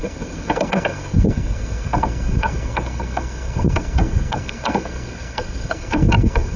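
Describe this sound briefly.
Irregular clicks and light knocks of a small screwdriver working on the plastic housing of a Kia Rio door mirror as its screws are undone, with spells of low rumbling.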